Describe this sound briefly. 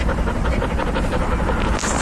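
German Shepherd panting hard and fast, close up, in an even rapid rhythm.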